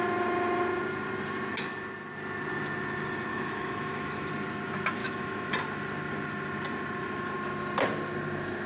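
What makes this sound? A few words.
hydraulic ironworker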